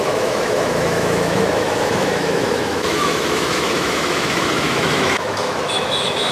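Steady mix of street traffic and hot oil sizzling as aloo bara fry in a large iron kadai. The sound changes abruptly twice.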